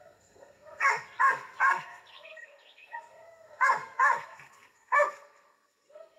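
Cur dog barking up a tree at a squirrel: six short barks in two groups of three, the first group about a second in and the second about four seconds in.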